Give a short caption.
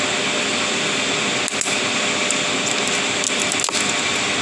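Fire crackling in a steel fire pit: scattered sharp pops and snaps at irregular moments.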